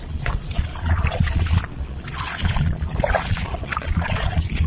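Wind buffeting the microphone as a steady low rumble, with water splashing and lapping among shoreline rocks.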